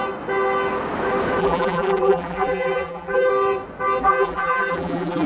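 Car horn honking in a rhythm, one long blast of about two seconds followed by shorter quicker honks, stopping about four and a half seconds in: the celebratory honking of an arriving wedding car.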